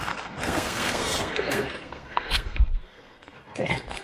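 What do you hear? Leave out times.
Rustling and scraping of foam sleeves, plastic film and packing tape as foam-wrapped bicycle frame parts are handled and unwrapped.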